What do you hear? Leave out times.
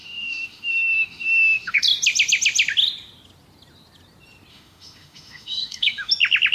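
Common nightingale singing.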